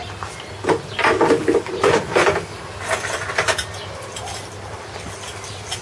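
Fishing lures and a clear plastic tackle box being handled: a cluster of sharp clicks and clatters of hard plastic from about a half to two seconds in, a few lighter ones just after, then quiet.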